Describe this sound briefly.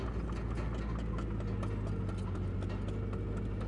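Komatsu D31PX crawler bulldozer's diesel engine running under load, with steel tracks clanking and broken stone scraping and crunching as the blade pushes into the rubble.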